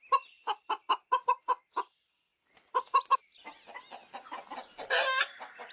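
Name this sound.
chicken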